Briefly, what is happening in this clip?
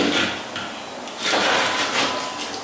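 Kitchen knife cutting up a plucked coot on a wooden cutting board: a string of short scraping and knocking sounds of the blade through flesh and against the board.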